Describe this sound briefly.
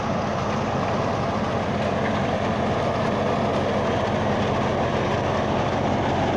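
New Holland Ghazi 65 hp diesel tractor running steadily under load, driving a belt-powered wheat thresher, with the engine and the threshing machine heard together.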